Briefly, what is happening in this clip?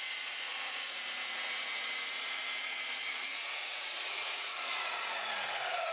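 Hercules 20V brushless cordless 10-inch sliding compound miter saw running at full speed and cutting through a 2x8 treated pine board.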